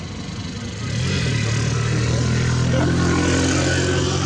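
A motor vehicle engine running steadily, coming in louder about a second in and holding.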